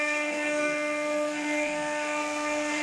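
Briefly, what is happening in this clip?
CNC router spindle whining steadily as its bit carves grooves into a wooden door panel, with a hiss of cutting over the tone. The whine dips briefly now and then as the load changes.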